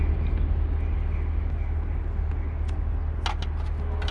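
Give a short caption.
Light clicks and taps of a small plastic bottle cap handled in the fingers, over a steady low rumble.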